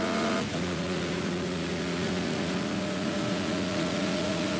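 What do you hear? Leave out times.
Onboard sound of a Sports 2000 race car's four-cylinder engine under hard acceleration.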